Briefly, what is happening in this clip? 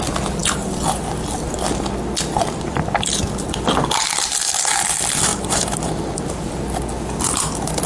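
Close-miked crunching and chewing of tortilla chips.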